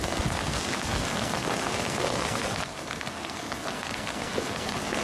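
Steady rain falling, a dense hiss dotted with many close, sharp drop hits. It dips briefly in level about halfway through, then carries on.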